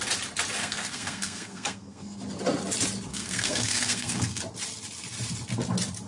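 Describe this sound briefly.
Soft rustling with scattered small clicks and taps: hands handling paper envelopes, a small plastic tube of mites on vermiculite, and the plants' leaves.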